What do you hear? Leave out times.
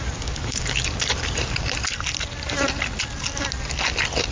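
Close-miked chewing and lip-smacking while eating grilled chicken, with many short wet clicks and smacks, over a steady low hum.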